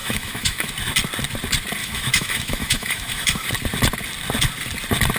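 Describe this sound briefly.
A cross-country skier striding in classic tracks.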